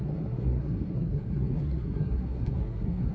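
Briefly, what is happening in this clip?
Car driving along a highway: steady low rumble of engine and road noise.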